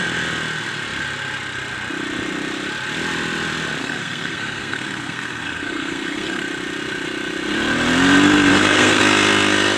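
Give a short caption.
Dirt bike engine heard from on the bike while riding, its revs rising and falling with the throttle.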